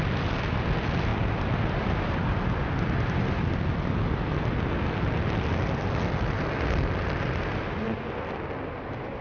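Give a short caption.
RS-25 liquid-hydrogen/liquid-oxygen rocket engine firing on a test stand.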